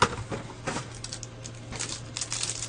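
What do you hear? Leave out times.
Foil trading-card pack wrappers being torn open and crinkled, in irregular crackling bursts, over a steady low hum.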